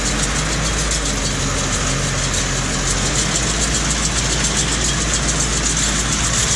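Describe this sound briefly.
Tractor engine running steadily, heard from inside the cab, its note shifting slightly a couple of times.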